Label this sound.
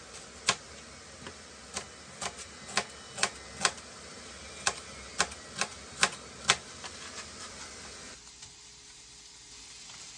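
frying pan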